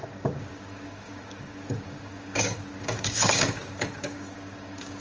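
Light metallic clicks and a short rattle of small metal pieces and tools being handled on a steel bench block, over a faint steady hum.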